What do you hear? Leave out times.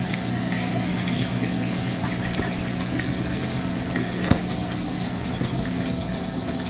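Aquarium water trickling and splashing steadily from the pump-driven circulation.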